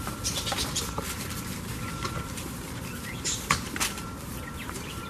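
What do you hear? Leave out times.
Goats and goat kids moving about on logs and straw: scattered knocks and scuffs of hooves on wood, with rustling straw.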